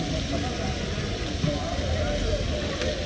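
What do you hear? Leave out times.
Busy street ambience: several people talking at once over a steady low rumble of traffic.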